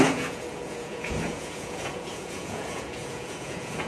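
Handling noise: a leather welding apron rubbing and shifting, with a short sharp clink about a quarter second in, over a faint steady hum.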